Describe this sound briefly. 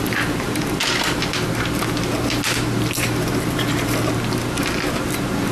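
Sparse light clicks and crunches as dry cat treats are picked from a plastic bowl with chopsticks and chewed by a Persian kitten, over a faint steady hum.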